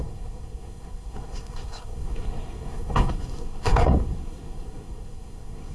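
Hands handling the opened plastic housing of a cordless chainsaw while working the oil hoses off its oil pump: light rubbing and scraping with small clicks, and two louder knocks a little past the middle, the second the loudest.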